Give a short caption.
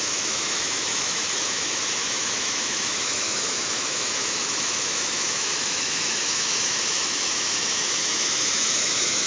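Water pouring steadily over a concrete dam spillway and crashing into the churning pool below: an even, unbroken rush of falling water.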